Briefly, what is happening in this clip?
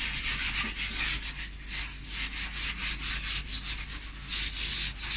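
A pastel and charcoal stick scratching and rubbing across a stretched canvas in quick, repeated strokes.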